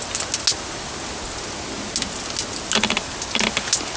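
Spruce-wood fire crackling with scattered sharp pops, one much louder snap about half a second in and small clusters of crackles later on.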